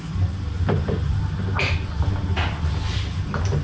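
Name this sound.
metal parts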